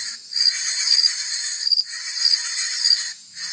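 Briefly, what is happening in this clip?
Insects calling.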